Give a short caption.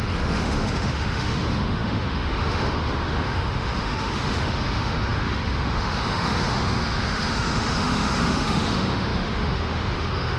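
Wind rushing over the microphone of a moving scooter, with its small engine running underneath.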